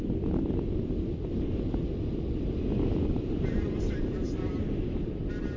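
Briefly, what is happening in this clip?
Motorcycle riding at speed, heard through a helmet-mounted microphone.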